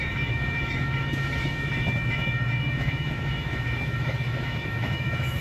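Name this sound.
train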